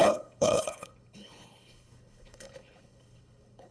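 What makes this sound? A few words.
burp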